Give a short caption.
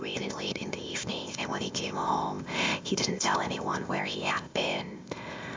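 A woman whispering close to the microphone, talking almost continuously with a couple of short pauses.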